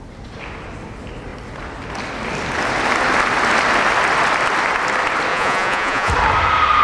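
Audience applauding, swelling over the first couple of seconds and then holding steady. Near the end a dull thud is followed by a long high-pitched cry over the applause.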